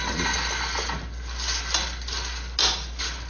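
Kitchen handling noises: a steady hiss with clinks of dishes and utensils, and one sharp clink about two and a half seconds in, the loudest sound.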